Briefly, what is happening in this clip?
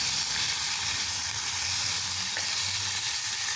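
Freshly washed moringa (drumstick) leaves sizzling in hot oil in an iron kadai, a steady frying hiss as the water on the leaves hits the oil.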